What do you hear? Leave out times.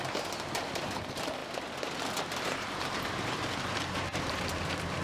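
Car driving in rain, heard from inside the cabin: steady engine and road noise with rain pattering on the car.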